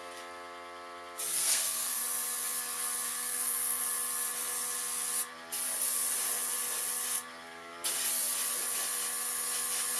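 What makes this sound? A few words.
airbrush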